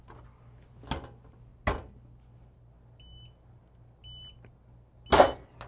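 Heat press: two sharp clacks, then the control's timer gives three short high beeps about a second apart, signalling the end of the dwell time. The last beep comes with a loud clunk from the press's upper platen.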